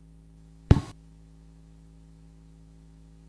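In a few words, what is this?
mains hum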